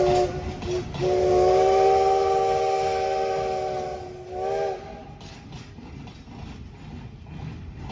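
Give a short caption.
CT273 steam locomotive's whistle sounding: a short blast.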